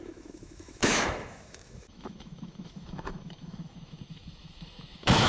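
Two shotgun shots about four seconds apart, each very loud and trailing off over about a second.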